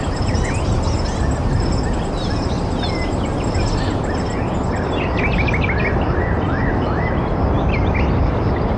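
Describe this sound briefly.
Outdoor ambience: birds chirping in short quick series over a steady background noise, with a thin high-pitched tone underneath.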